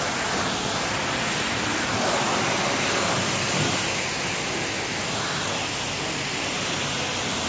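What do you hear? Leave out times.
Self-serve car wash high-pressure wand spraying water onto a pickup truck's body panels.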